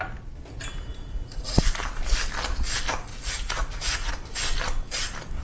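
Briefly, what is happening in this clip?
Scraping strokes as the inside of a brass shower-valve fitting is scoured clean before soldering.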